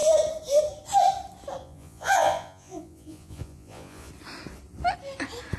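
An eleven-month-old baby laughing and babbling in a few short, high-pitched bursts, the loudest about two seconds in, then quieter.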